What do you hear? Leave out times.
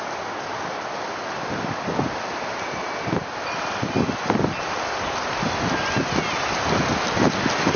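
Wind on the microphone and rustling in dry leaves and pine needles, with scattered soft crunches and thuds.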